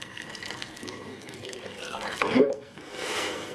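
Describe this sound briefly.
Dark cherry liqueur being poured from a jug through a funnel into a glass swing-top bottle, a steady stream of liquid filling the bottle.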